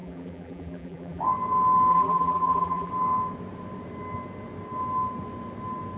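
Avid CNC PRO4896 router's gantry jogging across the table, its stepper motors giving a steady high whine. The whine starts about a second in with a quick rise in pitch as the gantry speeds up, then holds one pitch while the gantry travels, swelling and dipping in loudness.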